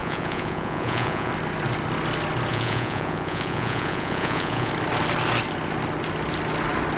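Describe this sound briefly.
High-voltage power line arcing through a crane that is touching it.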